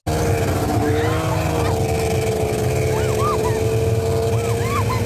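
Snowmobile engine running steadily at speed, holding one droning pitch with a low rumble beneath. Short, high squeals of laughter cut in over it several times.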